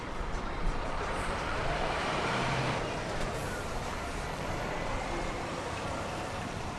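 Street traffic with a large bus pulling away: a rush of engine and road noise swells to a peak about two and a half seconds in, then fades, over a steady low rumble.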